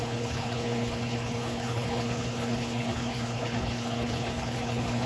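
Kitchen range hood exhaust fan running steadily, a whir with a low electrical hum.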